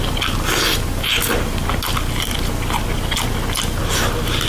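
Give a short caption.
Close-miked chewing and eating.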